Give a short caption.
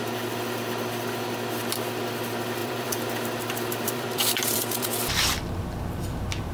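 Steel plane blade being worked on a wet water stone: clusters of quick scraping strokes, with scattered sharp clicks and knocks of metal on the stone.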